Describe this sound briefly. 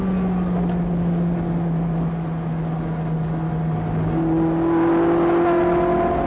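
Lotus Elise engine heard from inside the car while lapping a race circuit, the engine note climbing under acceleration and dropping back at gear changes several times, with a steadier note in between. Wind and tyre noise run underneath.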